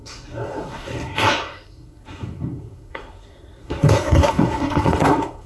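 Cardboard packaging being handled: an insert rustles and scrapes against a molded-pulp tray as it is lifted out of a box. The loudest part is a quick run of scraping and knocks in the last two seconds.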